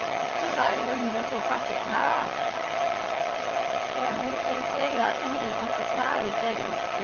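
Cine film projector running: a steady motor-and-fan whir with a constant hum tone.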